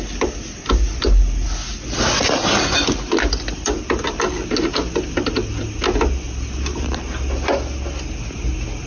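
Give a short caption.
Irregular metallic clicks, clinks and knocks of a hand tool on a car battery's 10 mm terminal nuts and clamps as the terminals are loosened to disconnect the battery.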